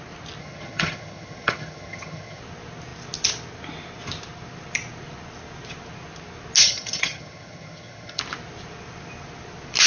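Crab leg shells cracking as they are snapped apart by hand: a series of sharp cracks, the loudest two about six and a half and nine and a half seconds in.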